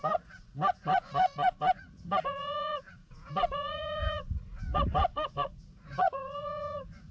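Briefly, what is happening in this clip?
Canada goose honks and clucks in quick runs.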